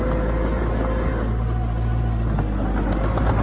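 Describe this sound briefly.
Diesel engine of heavy earthmoving machinery running steadily.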